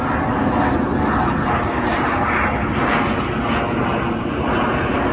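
Blue Angels F/A-18 Super Hornet jet passing overhead: a loud, steady roar from its twin turbofan engines.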